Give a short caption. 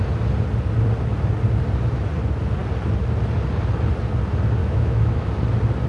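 Wind and sea on the flight deck of a World War II aircraft carrier, from an old 78 rpm disc recording. A steady rush of wind over the sea, heaviest in the low end, with a faint steady hum underneath.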